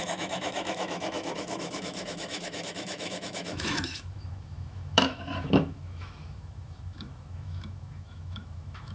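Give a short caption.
Lansky extra-coarse hone stroked fast and evenly back and forth along a clamped filleting knife's edge, a rasping grind that raises a burr.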